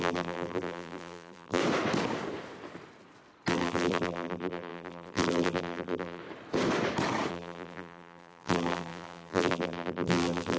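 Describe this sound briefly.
Luypaers 'Canada Lynx' consumer firework cake firing shot after shot.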